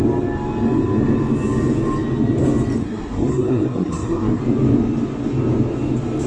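London Underground District Line train running between stations, heard from inside the carriage: a steady, loud rumble of wheels and running gear on the track that swells and eases slightly.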